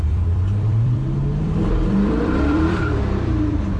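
Small-block Chevy V8 pulling under acceleration, heard from inside the truck's cab. The engine's pitch climbs steadily for about two seconds, then eases back down about three seconds in.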